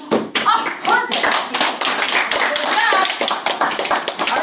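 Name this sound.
clapping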